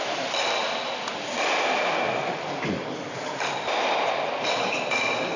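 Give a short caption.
Ice stocks sliding across a hall's stock lane one after another, each slide a rushing hiss that starts suddenly and fades, with thuds of stocks landing and knocking together.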